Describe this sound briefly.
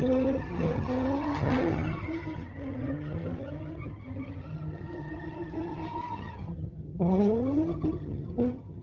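Cars doing donuts: engines held high in the revs with repeated short rises, over continuous tyre screeching.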